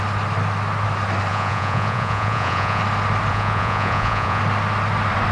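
Ford 8830 tractor's diesel engine running steadily as it pulls a New Holland BB940 large square baler along the windrows, heard from a distance: a steady low hum with a higher whine, growing slightly louder as the rig comes closer.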